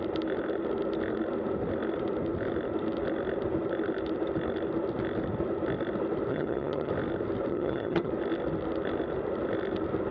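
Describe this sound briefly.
Steady rush of wind over the microphone and tyre noise from a road bike riding at speed.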